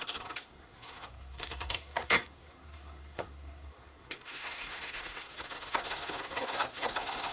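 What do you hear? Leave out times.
A hand-held scraper blade scraping rust and worn paint off a small pressed-steel toy-truck plate in many short, irregular strokes.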